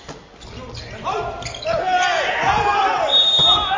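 Volleyball rally in an arena: a few sharp ball hits early on, then the crowd rising into shouts and cheers as the point is won, with a short high referee's whistle near the end.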